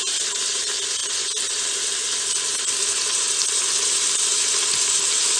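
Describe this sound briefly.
Frozen mixed vegetables sizzling in hot oil in a stainless-steel Instant Pot inner pot. A steel spoon stirs them, scraping and clicking against the pot.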